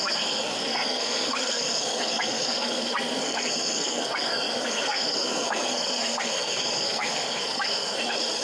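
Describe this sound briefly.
Frogs and insects calling together: a steady high-pitched pulsing chorus, with many short sharp clicks scattered throughout and a faint low croaking now and then.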